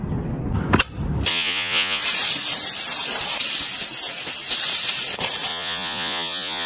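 Handheld steam cleaner's small yellow nozzle jetting steam into a window frame's track, a loud steady hiss that starts about a second in, just after a click.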